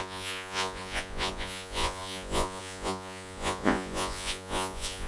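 Scissors cutting through a paper dress pattern: a run of faint snips, two or three a second, with the paper rustling as it is moved.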